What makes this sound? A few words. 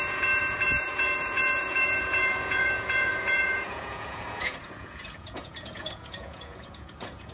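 crossing bell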